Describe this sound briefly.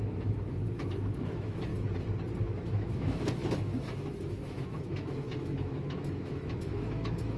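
Diesel engine of a yellow construction machine running steadily as it drives, heard from inside its cab. A steady low drone.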